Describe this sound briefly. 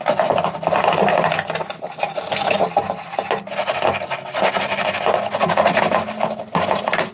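Toothbrush bristles scrubbing the plastic compartments of a washing machine detergent drawer: fast, rasping back-and-forth strokes with a few short breaks.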